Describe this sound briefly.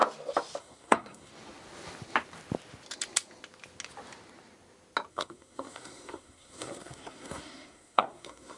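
Hand screwdriver backing small screws out of a solar charge controller's solid metal enclosure, giving scattered small metallic clicks and clinks as the screws turn, come loose and are set down.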